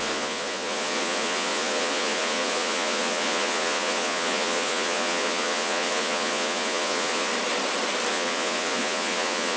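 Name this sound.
rain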